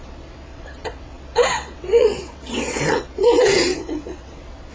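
Girls laughing in several loud bursts, from about one and a half seconds in until about four seconds in, the loudest just before the end of them.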